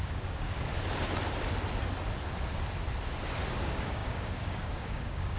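Small sea waves washing against a rocky shoreline, with wind buffeting the microphone as a steady low rumble.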